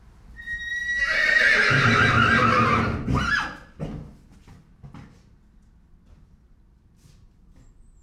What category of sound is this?
Sound effects > Animals